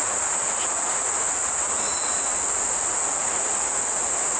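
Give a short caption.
Steady, high-pitched drone of an insect chorus.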